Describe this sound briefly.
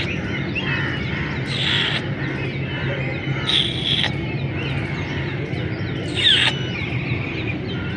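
Many birds chirping and twittering over a steady low background hum, with five short, louder harsh bursts.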